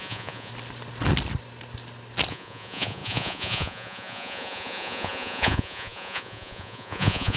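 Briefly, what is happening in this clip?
Bissell vacuum running with a steady low hum and a faint high whine while small bits of dusty debris crackle and click irregularly as they are sucked up, with several louder sharp cracks.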